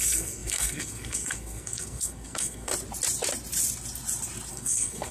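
Plastic takeout food containers and bags crinkling and clicking as they are handled, in irregular sharp snaps.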